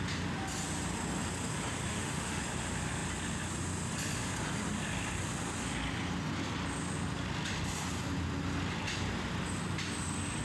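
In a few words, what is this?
construction machinery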